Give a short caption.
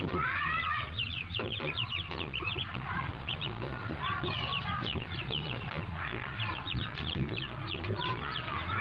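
A brood of newly hatched ducklings peeping: many short, high calls overlapping without a break, with a few louder calls standing out now and then.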